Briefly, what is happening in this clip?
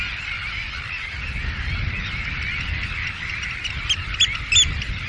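A large flock of waterbirds calling without pause, many overlapping calls in a dense chatter.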